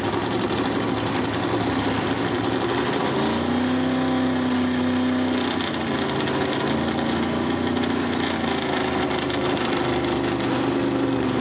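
Vehicle engines running loudly, with one engine holding a steady pitch from about three and a half seconds in to about twelve.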